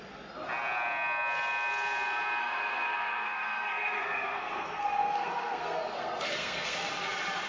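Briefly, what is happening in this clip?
Players shouting and cheering in an echoing indoor arena, with sticks and the ball knocking on the floor.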